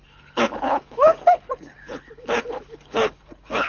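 Billy goat bleating loudly: about five short, harsh calls in a row.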